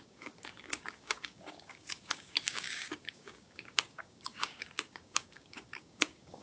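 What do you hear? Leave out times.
Close-miked chewing of chocolate sand cake: an irregular run of many short, sharp mouth clicks.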